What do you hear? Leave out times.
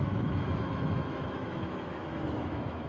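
Sur-Ron X electric dirt bike under way, its motor and belt drive giving a steady high whine of several tones, with wind buffeting the microphone.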